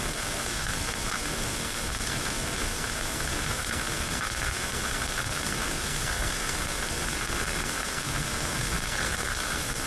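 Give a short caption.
Underwater audio from a camera towed on a trolling line.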